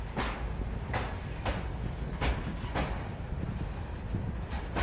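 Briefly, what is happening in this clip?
A freight train of open-top wagons rolling past close by: a steady low rumble of the wagons.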